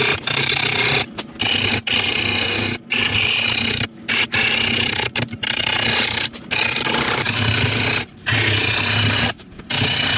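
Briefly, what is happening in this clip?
Bowl gouge cutting into a spinning apple wood blank on a wood lathe: a steady, rough shearing noise as shavings peel off.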